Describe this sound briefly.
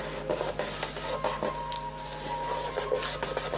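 Gloved hands rubbing and pressing over the wood-finish top panel of a Bang & Olufsen BeoCord 1100 cassette deck, pressing a freshly epoxied piece into place. The sound is an uneven run of scuffs, swishes and small clicks.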